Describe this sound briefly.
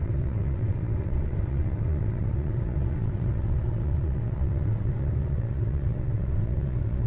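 A steady low engine drone with a constant hum, unchanging throughout.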